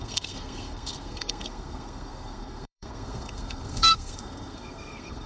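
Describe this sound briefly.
Car engine and road noise heard from inside the cabin, a steady low hum.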